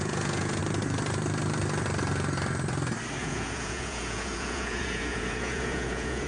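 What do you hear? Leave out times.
Truck-mounted drilling rig running loud and steady, its engine and drill working the bore into the ground.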